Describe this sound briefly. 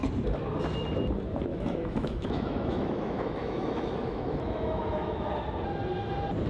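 New York City subway train running, heard from on board: a loud, steady rumble and rattle.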